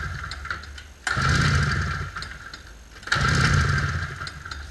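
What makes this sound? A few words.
recoil starter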